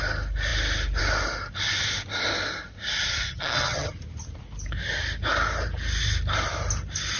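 A man breathing hard, with quick audible breaths about two or three a second, over a low rumble.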